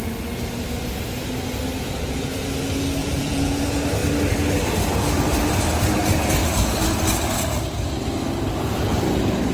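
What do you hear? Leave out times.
LVS-97K articulated tram approaching and pulling into the stop over steady street noise.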